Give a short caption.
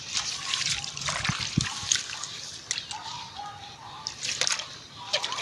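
Shallow muddy water sloshing and splashing as bare feet and hands wade and dig through it, with many small splashes and drips in quick succession.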